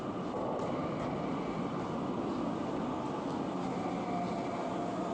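Keio 1000-series electric commuter train rolling slowly into a station platform: a steady rumble of wheels and running gear, with one sharp click about half a second in. A thin steady tone comes in near the end as the train slows.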